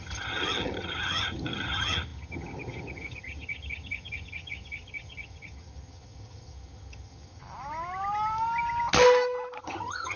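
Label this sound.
air rifle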